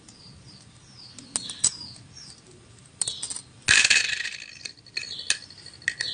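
Gold-tone metal earrings being set down on a hard tiled surface: a few light clicks, then a sharp metallic clink about three and a half seconds in that rings briefly, followed by softer taps as they are arranged.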